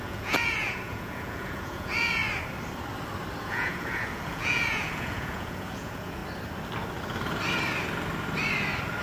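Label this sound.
crow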